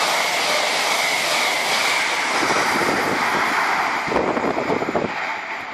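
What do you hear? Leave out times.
East Coast express train passing through the station at speed without stopping.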